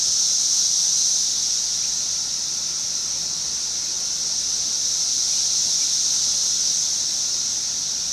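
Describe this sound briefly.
Chorus of Brood X periodical cicadas (17-year cicadas).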